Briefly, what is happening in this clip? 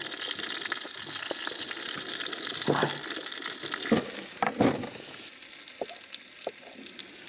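Diced raw potatoes hitting hot oil in a frying pan and sizzling, with a few knocks as they are scraped off a wooden board.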